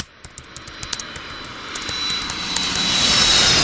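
Jet airliner noise heard from inside the cabin, fading in and growing steadily louder over a few seconds. A string of sharp clicks comes in the first second or so.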